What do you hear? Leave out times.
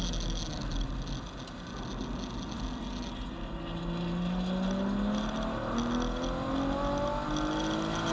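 Tuned Nissan GT-R's twin-turbo V6, heard from inside the cabin, pulling hard on track.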